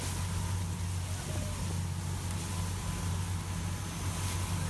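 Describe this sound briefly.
Motorboat engine running steadily under way, a constant low drone with the rush of water from the boat's wake.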